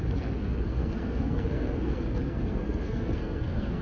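Outdoor background noise: a steady low rumble with no distinct events.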